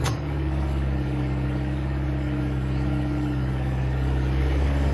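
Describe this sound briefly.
Volvo EC80 crawler excavator's diesel engine running steadily under digging load, rising and easing a little as the bucket digs and dumps soil. A few sharp clanks from the bucket and arm come through.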